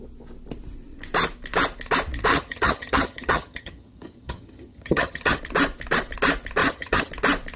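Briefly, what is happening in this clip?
Drill bit boring into the post of a diecast Hot Wheels base, drilling out the rivet.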